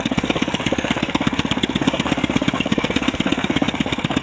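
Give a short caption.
Small fishing boat's engine idling, a steady even putter.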